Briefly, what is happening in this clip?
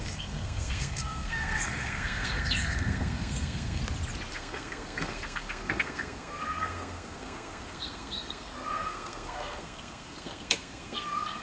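Domestic chickens clucking, with short calls scattered through.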